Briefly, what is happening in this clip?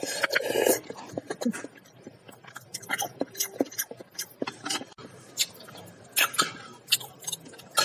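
Chewing and mouth sounds of someone eating, mixed with many sharp clicks of a metal spoon knocking and scraping in a bowl of boiled eggs.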